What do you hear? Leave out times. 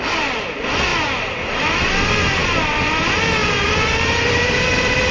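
Electric drill boring a hole through a soft model-railway baseboard.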